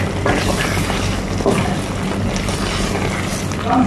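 Wooden spatula stirring a thick potato and coconut-milk curry in a stainless steel pan: faint scraping and sloshing with a few light knocks against the pan, over the low steady hiss of the curry simmering on a low flame.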